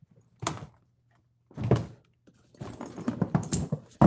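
Handling noise from a Milwaukee Packout tool bag being lifted and set down onto a Packout stack: a few separate knocks, a stretch of rustling and plastic clatter, then a loud clack near the end as the bag clips into place.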